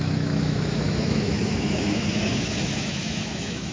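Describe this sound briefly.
Passing road traffic on a wet street.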